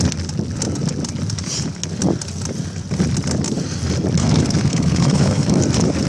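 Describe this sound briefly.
Bicycle ridden fast along a leaf-covered dirt trail: tyres crackling over dry leaves and the frame rattling, with louder jolts over bumps several times.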